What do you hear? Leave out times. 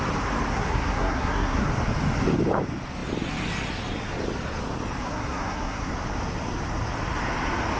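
Road traffic.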